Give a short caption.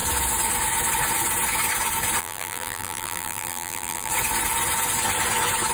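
Cast iron of a small vice body being worked with a steady abrasive scraping.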